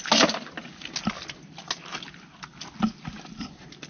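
Irregular clicks, knocks and rustles from people handling things and moving about while gathering snails in a swamp. The loudest is a sharp burst about half a second in.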